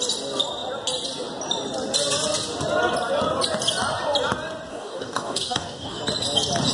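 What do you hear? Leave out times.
Basketball game sounds in a school gym: a ball bouncing on the hardwood court and players running, over the chatter of spectators.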